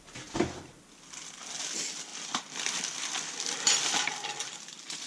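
Clear plastic packaging bag crinkling and rustling as the foam wing parts inside it are handled, with a few sharp clicks and knocks along the way.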